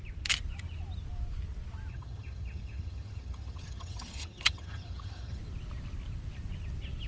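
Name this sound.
camera shutter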